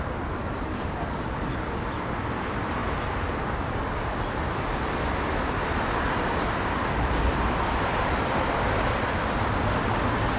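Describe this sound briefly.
City street ambience: a steady wash of traffic noise that grows gradually louder.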